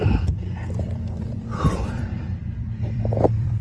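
A few faint clicks and handling noises as the oxygen sensor's wiring connector is worked loose by hand, over a steady low hum. One click comes about half a second in, one near the middle, and two close together near the end.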